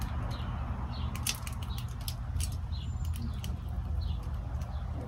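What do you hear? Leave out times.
Birds at a feeder: irregular sharp clicks and taps of pecking at seed close to the microphone, with a few faint short chirps and a steady low rumble underneath.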